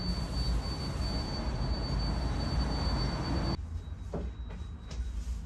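Steady rushing roar of the fire inside a red-hot tandoor, with a thin high whine over it, cutting off sharply about three and a half seconds in. After that a few soft clicks and taps as hands fill samsa dough.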